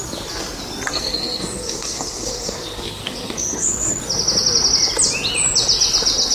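Songbirds singing in the tree canopy, with short whistled notes and two fast trills of rapidly repeated high notes in the middle. A single sharp click sounds about half a second in.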